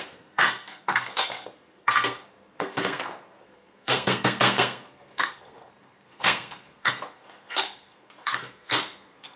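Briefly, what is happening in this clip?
Hammer repeatedly striking an Olivetti Lettera 25 portable typewriter: sharp metallic clacks and rattles of its keys and typebars.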